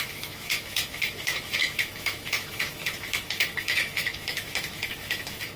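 Reel of a homemade winter pike tip-up turned by hand to wind on nylon line, giving a quick run of light clicks, about four a second.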